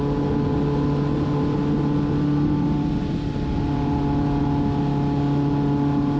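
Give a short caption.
Off-road vehicle's engine pulling steadily under load on a dirt trail, its pitch creeping upward.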